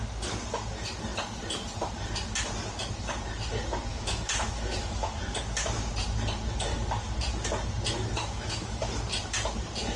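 Indoor spin bike pedalled fast, clicking about three times a second with the pedal strokes, a few clicks sharper than the rest, over a low steady hum.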